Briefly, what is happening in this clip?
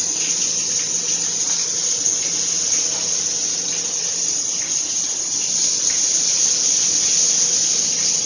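Chicken patties sizzling in oil in a frying pan: a steady high hiss, with a few light clicks and taps over it.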